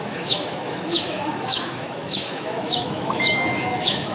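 A bird chirping over and over: short, high notes that drop slightly in pitch, repeated very evenly about every 0.6 seconds.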